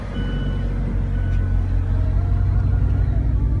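A Mazda 3's four-cylinder engine idling steadily just after starting, a smooth low hum heard from inside the cabin.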